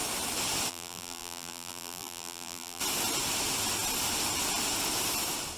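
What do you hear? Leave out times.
Steady rushing of a shallow creek flowing over rocks.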